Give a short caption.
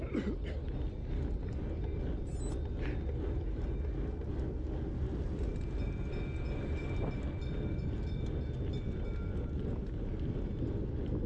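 Wind buffeting the camera microphone over the rumble of a cyclocross bike rolling fast over a dirt course, a steady low roar.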